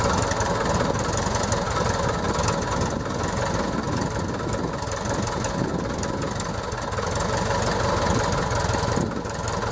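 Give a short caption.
Piper J-3 Cub's engine running steadily at low power as the plane taxis slowly on the ramp.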